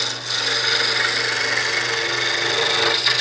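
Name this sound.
wood lathe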